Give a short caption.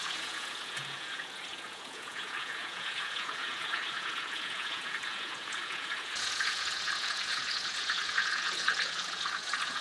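Chicken pieces frying in oil in a large pan, a faint steady sizzle with a few sharp clicks from utensils.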